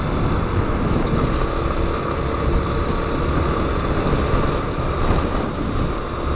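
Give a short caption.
Yamaha Lander 250 single-cylinder four-stroke motorcycle engine running steadily at cruising speed, heard under loud, continuous wind rush on a helmet-mounted camera.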